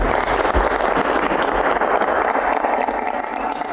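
Applause from a small group of people clapping their hands, easing off slightly near the end.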